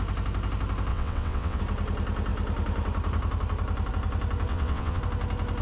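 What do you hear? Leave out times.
Tomo Vinković TV 731 compact tractor's engine running steadily with a rapid, even knocking beat, driving its front-mounted snow blower through deep snow.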